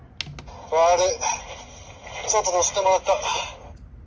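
Ultra Replica Orb Ring toy playing a recorded voice line through its small built-in speaker, in two short phrases. A plastic button click comes about half a second in.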